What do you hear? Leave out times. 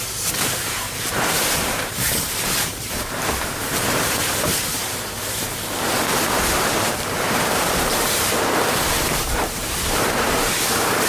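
Bed sheets and a duvet rustling close to the microphone as a bed is made up, swelling and fading with each handling of the fabric.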